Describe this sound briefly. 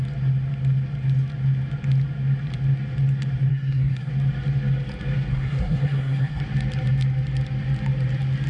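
HÉV electric suburban train running at speed, heard from the driver's cab: a steady, loud low drone of the motors and running gear, with scattered light clicks.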